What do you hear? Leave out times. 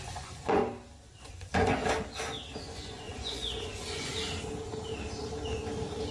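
Knocks and clinks of a stainless steel saucepan and spoon on a gas stove as sugar goes into the chai and the pan is handled.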